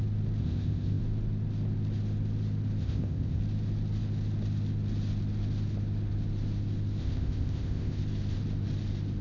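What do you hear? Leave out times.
Nissan R32 Skyline GT-R's twin-turbo straight-six running at a steady cruise, heard from inside the cabin, with heavy rain and road spray hissing against the car.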